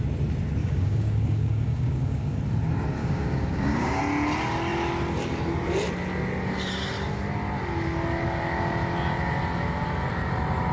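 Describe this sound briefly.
Drag-race car engines running with a loud, steady low rumble.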